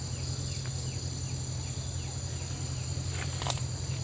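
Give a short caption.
Steady high-pitched insect drone over a low steady hum outdoors.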